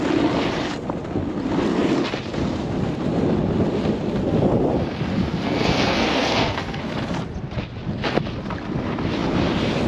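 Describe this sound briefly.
Wind rushing over the microphone of a camera carried by a following snowboarder, with snowboard edges scraping over packed snow in surges as the riders turn.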